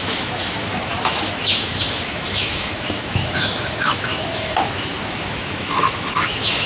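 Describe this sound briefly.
Fish being cut on a boti blade, with scattered soft clicks and crunches, while small birds give brief high chirps now and then.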